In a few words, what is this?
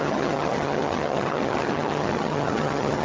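waves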